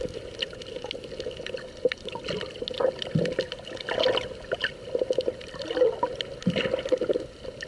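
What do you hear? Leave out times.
Sea water heard through a submerged camera: bubbling, sloshing water movement with many small clicks and knocks, and a steady muffled hum underneath.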